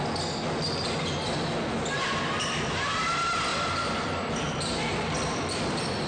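Basketball game sounds in an echoing hall: the ball bouncing, sneakers squeaking in short bursts on the court, and players' scattered calls.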